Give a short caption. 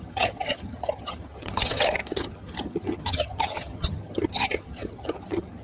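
A raw cucumber being bitten and chewed close to the microphone: a run of crisp crunches at irregular intervals.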